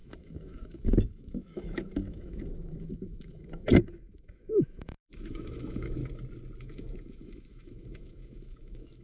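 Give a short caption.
Muffled underwater sound heard through a camera's waterproof housing: a low, steady rush of moving water broken by a dozen or so sharp clicks and knocks.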